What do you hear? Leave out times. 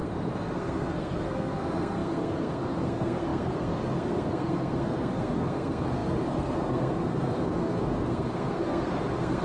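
Car driving in city traffic, heard from inside the cabin: a steady rumble of engine and road noise.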